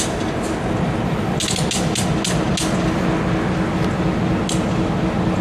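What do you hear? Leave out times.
EMD GP38 diesel-electric locomotive idling with a steady low drone from its V16 two-stroke engine.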